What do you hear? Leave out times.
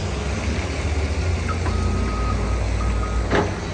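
Heavy diesel excavator engines running with a steady low rumble.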